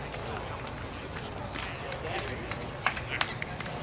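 Outdoor ballpark ambience: distant voices and chatter over a steady low rumble, with a few sharp clicks about three seconds in.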